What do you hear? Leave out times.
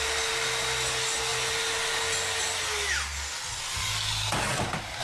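High-speed die grinder cutting the aluminium ports of a cylinder head: a steady high whine over a harsh grinding hiss.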